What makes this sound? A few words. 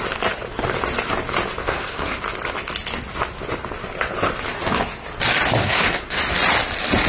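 plastic sleeve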